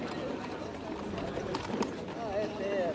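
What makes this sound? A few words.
wheelchair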